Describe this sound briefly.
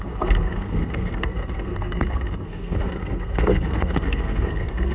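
Steady low rumble of gusty wind and choppy water around a boat on open harbour water, with a few brief knocks.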